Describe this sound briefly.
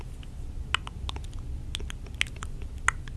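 Close-up ASMR trigger sounds.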